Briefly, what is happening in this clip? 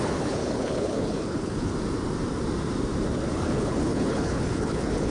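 Steady rushing noise of ocean surf and wind, strongest in the low rumble, with no separate distinct events.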